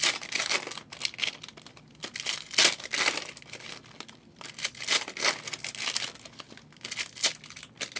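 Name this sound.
card pack wrapper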